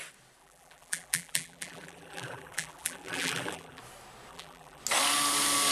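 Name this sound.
stick blender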